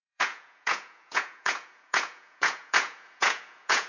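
Rhythmic hand claps, about two a second, in a slightly swung pattern, starting about half a second in.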